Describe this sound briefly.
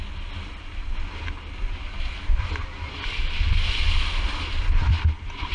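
Wind buffeting an action camera's microphone as a mountain bike runs down a dirt trail, with tyre noise over loose dirt.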